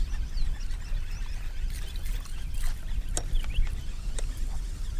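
Wind buffeting the microphone in a steady low rumble, with a few faint chirps and a couple of sharp ticks.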